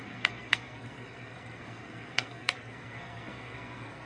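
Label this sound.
button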